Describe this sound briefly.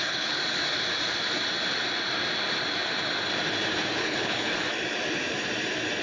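ATR 42-500 turboprop's engine running steadily nearby: a loud, continuous turbine whine over a rushing roar.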